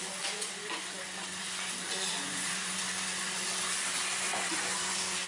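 Leafy greens sizzling as they are stir-fried in a wok over a wood fire, with the stirring utensil scraping and clicking against the pan. A steady low hum runs underneath, and the sizzling cuts off suddenly near the end.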